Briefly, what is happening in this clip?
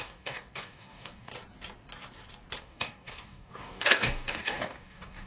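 A deck of oracle cards being shuffled by hand off camera: a run of quick, papery card clicks and slaps.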